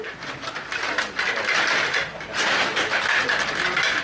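Stiga table hockey game in play: the control rods being pushed, pulled and spun, the plastic players clattering and the puck knocking, in a rapid run of clicks and rattles that gets louder around two and three seconds in.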